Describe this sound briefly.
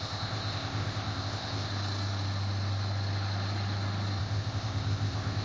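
Fiatagri Laverda 3700 combine harvester running steadily while cutting wheat: a loud, constant low engine drone over dense mechanical noise.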